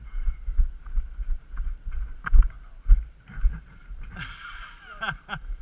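Wind buffeting a helmet camera's microphone in uneven low rumbles as a rider comes in on a steel-cable zip line, with a steady whir from the trolley's wheels running on the cable. Voices come in near the end.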